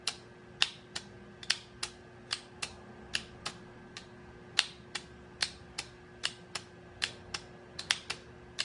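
Lawn mower starter solenoid clicking repeatedly, about two to three sharp clicks a second, as a 12-volt battery charger lead is tapped on and off its terminal. Each click is the plunger pulling in, showing the coil works, though a click alone does not prove the contacts inside are connecting.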